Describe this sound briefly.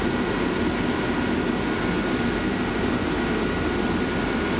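Steady even air noise from a fan or air conditioner.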